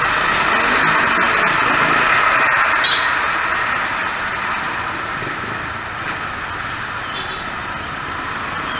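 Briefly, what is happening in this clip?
Motorcycle riding slowly through traffic on a wet, flooded road, with a steady mix of engine and road noise that swells and fades.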